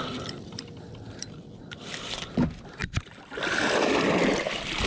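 Water splashing as a hooked largemouth bass thrashes at the surface in lily pads, starting about three and a half seconds in and lasting over a second. A couple of sharp knocks come just before it.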